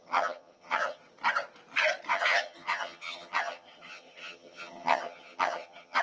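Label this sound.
dog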